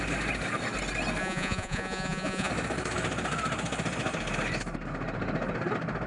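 Primeval Whirl, a steel spinning wild-mouse roller coaster, running with a steady loud mechanical rattle and clatter. The sound turns duller about four and a half seconds in.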